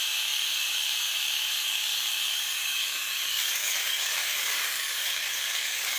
Shaver, Cheap Rotary shaver, In hand and in use.
Chin, Beard, Rotary, Buzzing, Clipper, Clean, arm-pit, Buzz, Hair, Battery-Operated, Hum, Shave, Legs, Electric, Hair-cut, Stubble, Shaver